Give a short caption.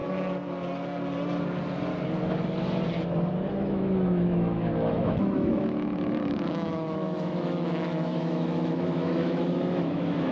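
A pack of historic touring race cars running hard on the circuit, several engines overlapping, their notes rising and falling as they accelerate and change gear.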